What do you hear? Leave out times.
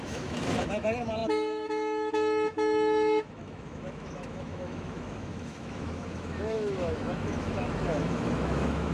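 Vehicle horn honking.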